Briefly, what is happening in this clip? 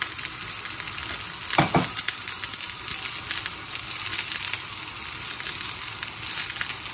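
Hot oil sizzling steadily.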